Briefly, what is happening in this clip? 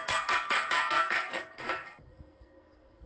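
Metalworking on steel posts.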